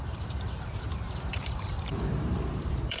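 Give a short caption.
Water dripping and sloshing as enoki mushrooms are rinsed and lifted out of a steel bowl of water.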